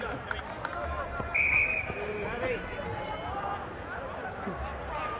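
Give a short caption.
Open-air lacrosse field sound: scattered, distant shouts and voices of players and spectators.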